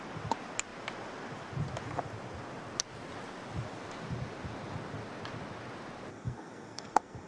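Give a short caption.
Steady outdoor hiss of wind, with scattered sharp clicks and taps as small painting gear is handled.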